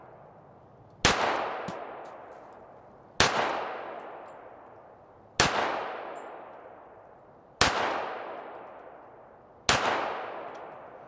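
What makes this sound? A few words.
pistol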